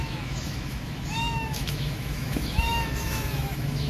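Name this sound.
cat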